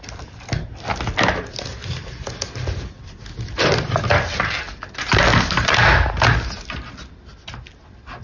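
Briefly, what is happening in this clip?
Scattered clicks, scrapes and knocks of an Alienware x17 R1 laptop being taken apart by hand: a screwdriver working the hinge screws and the display assembly and chassis parts being shifted and set down on a table.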